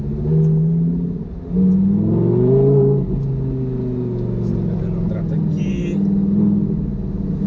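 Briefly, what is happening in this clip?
Audi R8 engine pulling the car along at low speed, its note repeatedly rising as the car speeds up and falling back as it eases off, over a low rumble.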